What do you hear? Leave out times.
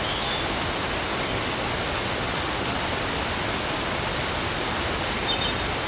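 Steady rushing outdoor ambience, an even noise like wind or distant running water.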